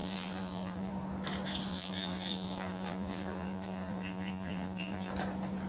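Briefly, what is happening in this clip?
Night chorus of crickets and other insects: a steady high-pitched trill with a regular pulsing chirp, over a low steady drone, with scattered short calls from frogs.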